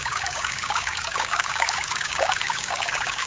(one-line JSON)
{"title": "Chanceaux, France - Seine river", "date": "2017-07-29 17:30:00", "description": "A few kilometers after the spring, after being a stream, now the Seine is a very small river, flowing gaily in the pastures.", "latitude": "47.52", "longitude": "4.71", "altitude": "397", "timezone": "Europe/Paris"}